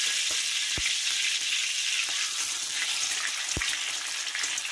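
Hot oil sizzling steadily in a wok where shrimp, garlic and spring onion are frying and an egg is cracked in. Two sharp knocks come about a second in and near four seconds in.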